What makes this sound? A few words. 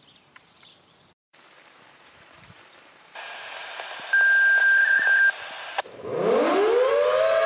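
siren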